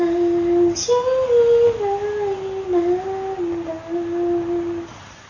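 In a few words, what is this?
humming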